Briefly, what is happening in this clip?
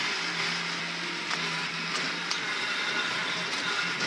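Kubota B2261 compact tractor's three-cylinder diesel engine running steadily under work with its front loader.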